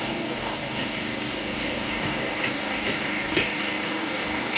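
Sugarcane rind being split and torn from the stalk, a handful of sharp splintering cracks spread through the middle and end, over a steady motor hum.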